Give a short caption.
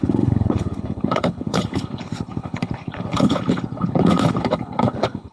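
A small engine running at idle with an even, rapid chugging, with several sharp knocks and clicks over it.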